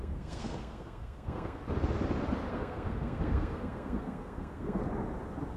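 Thunder: a short sharp crack about half a second in, then a long rolling rumble that swells twice and fades near the end, over a steady storm hiss.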